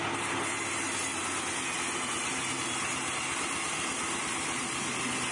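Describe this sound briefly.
Diesel-driven homemade band sawmill running steadily while a teak log is pushed through the blade.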